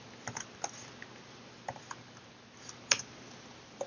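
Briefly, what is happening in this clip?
Computer keyboard being typed on: faint, irregular keystrokes in short runs.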